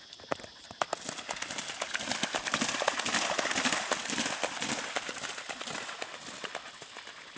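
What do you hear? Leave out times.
A horse's hooves splashing and thudding through shallow river water at the sandy edge, a rapid run of hoof strikes.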